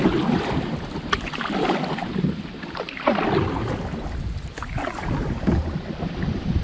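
Paddle strokes through river water, each one a swishing splash, with a few small knocks and drips in between, and wind rumbling on the microphone.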